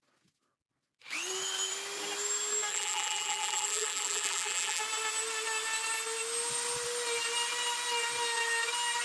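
Handheld rotary tool with a small burr bit running at high speed as it carves the beechwood knife handle: a steady high whine that starts about a second in, creeps slightly up in pitch, and stops abruptly near the end.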